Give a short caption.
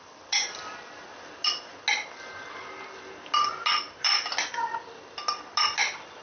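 Metal spoon clinking against a glass while mint leaves and lime wedges are muddled in it. The clinks are sharp and come at an uneven pace, about fifteen of them, each with a brief high ring.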